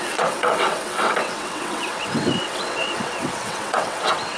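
A few sharp metallic clicks and taps as a wrench is fitted onto the brass service valves of a mini-split outdoor unit, with a soft thud about two and a half seconds in and faint high chirps in the background.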